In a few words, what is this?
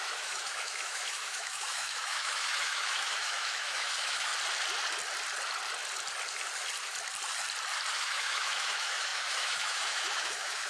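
rushing noise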